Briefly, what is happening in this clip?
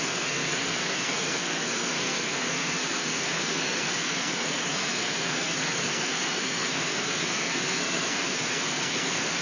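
Water pouring over a low, wide waterfall: a steady, unbroken rush of white water.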